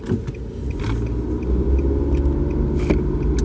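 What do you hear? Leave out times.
Nissan Altima driving on a side street, heard from inside the cabin: a steady low rumble of engine and road noise, with a few faint clicks.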